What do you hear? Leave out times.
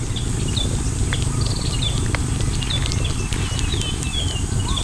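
Birds chirping in the background.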